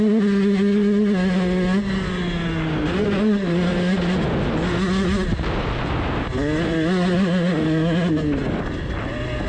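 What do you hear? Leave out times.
GasGas 125cc two-stroke motocross bike engine running hard at race pace.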